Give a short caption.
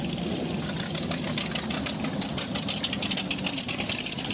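Several Boss Hoss motorcycles, each with a Chevrolet V8 engine, riding slowly past one after another, their engines running loud and steady at low speed.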